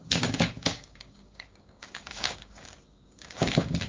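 Plastic acrylic paint markers clicking and clacking against each other as they are handled and gathered up. There are a few clusters of clicks: one shortly after the start, a couple about halfway and another near the end.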